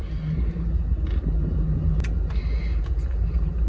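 Steady low rumble of a car heard from inside the cabin, with a faint hum that comes and goes and a few light clicks.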